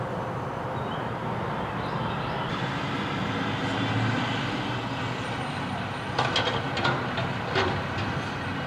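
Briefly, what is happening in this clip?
Front-loader garbage truck's diesel engine running as it pulls up to a dumpster.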